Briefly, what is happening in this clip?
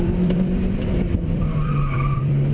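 Acura RSX Type-S's 2.0-litre four-cylinder engine heard from inside the cabin during an autocross run, its pitch rising and falling with throttle through the course.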